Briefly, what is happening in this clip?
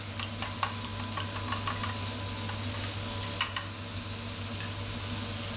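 Shrimp and sliced onion sizzling steadily in a nonstick wok over high heat.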